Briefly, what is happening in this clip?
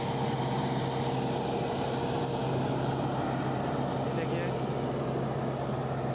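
Engine-driven pesticide sprayer running steadily while spraying date palm fruit bunches: a constant engine hum under the hiss of the spray.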